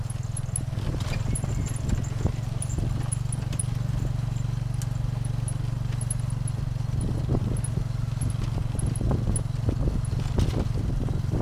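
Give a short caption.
Motorbike-drawn tuk-tuk running along a rough road, heard from the passenger carriage.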